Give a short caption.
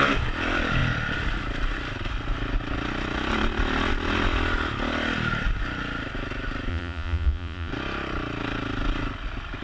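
Honda CRF450 single-cylinder four-stroke motocross bike with a Yoshimura twin exhaust, heard from a GoPro on the bike, revving up and falling off again and again as the throttle is worked around the track. Frequent knocks and clatter come from the bike over the rough dirt.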